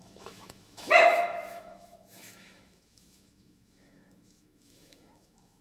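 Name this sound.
elevator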